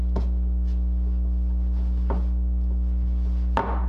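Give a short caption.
Scattered light taps and knocks of a doll with hard vinyl limbs being handled on a wooden countertop as its cloth torso is stuffed.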